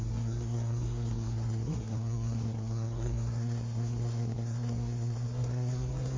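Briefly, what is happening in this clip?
RC model airplane's motor and propeller, heard from a camera on the plane: running at a steady low idle.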